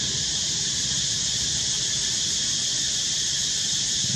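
Steady high-pitched drone of a forest insect chorus, unchanging throughout, over a low rumble.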